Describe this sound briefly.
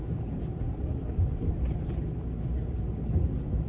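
Running noise inside a JR West 283 series limited-express car as it rolls slowly into a station: a steady low rumble with a few faint clicks.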